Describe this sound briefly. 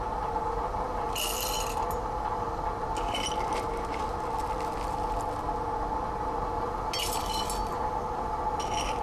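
Kitchenware clinking and scraping: scattered light clinks of glass, cups and utensils.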